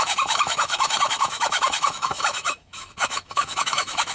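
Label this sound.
hacksaw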